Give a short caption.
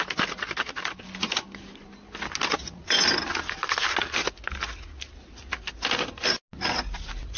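Metal parts clinking and clicking as lawn mower blades, bolts and nuts are handled and fastened onto a steel blade disc, with several bursts of rapid, even ticking as the nuts are tightened.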